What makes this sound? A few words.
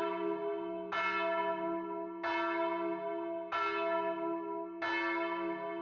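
church bell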